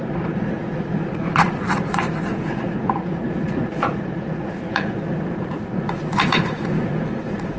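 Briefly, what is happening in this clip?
A small knife knocking against a bamboo cutting board while slicing a green bell pepper into strips.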